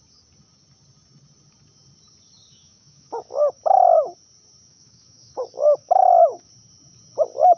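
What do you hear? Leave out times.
Spotted dove cooing.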